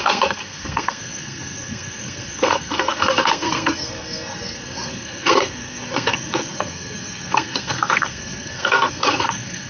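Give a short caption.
Plastic toy cars being handled and shifted about in a cardboard box.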